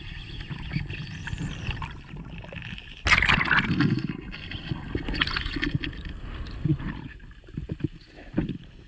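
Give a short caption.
Underwater water noise on a diver-held camera: water gurgling and rushing past in uneven surges as the diver swims, with a few sharp knocks.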